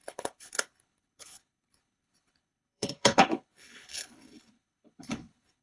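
Scissors cutting through the cardboard edge of a heart covered in glitter foam sheet, trimming off the excess. There are a few short snips in the first second and a louder cluster of sharp sounds about three seconds in.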